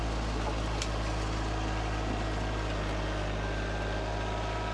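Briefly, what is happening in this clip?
RK24 subcompact tractor's 24-horsepower diesel engine running under load as its front loader bucket scrapes up sod and dirt, with a higher whine that rises and falls.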